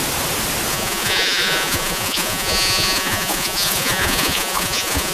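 Two soft sniffs through the nose, about a second and a half apart, over a steady faint hiss, with a few small clicks in the second half.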